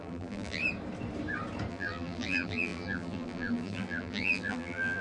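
European goldfinches in a cage calling: a run of short, quick chirps, about two a second, ending in a held whistled note.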